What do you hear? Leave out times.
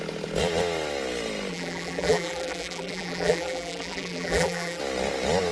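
Two-stroke chainsaw ripping lengthwise through timber at high revs.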